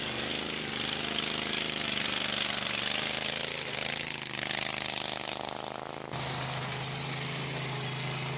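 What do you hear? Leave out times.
Engine of a small homemade tracked vehicle running at a fairly steady pitch as the vehicle drives over rough, rocky ground.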